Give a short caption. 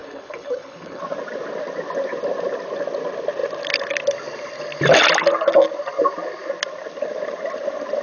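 Scuba divers' exhaled air bubbles gurgling and bubbling, heard underwater.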